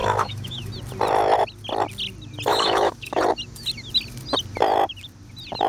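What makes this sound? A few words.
chicken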